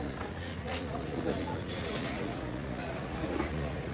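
A bus engine idling with a steady low hum, under the talk of a crowd standing around it.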